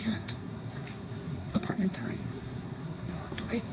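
Hushed whispering voices in a few short snatches, over a steady low room hum.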